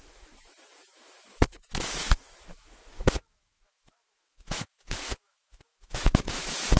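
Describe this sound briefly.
Speech breaking up into short fragments with dead gaps between them, cutting in and out as over a poor remote call connection.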